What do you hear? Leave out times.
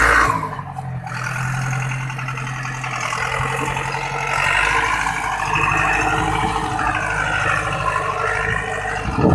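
Tractor diesel engine running steadily in the field.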